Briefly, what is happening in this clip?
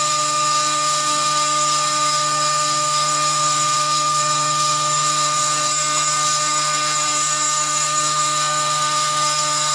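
CNC router spindle running with a steady whine while a single-flute 1/4-inch diamond-coated carbide end mill cuts MIC6 cast aluminum plate dry, 1 mm deep at a slow 45 inches per minute.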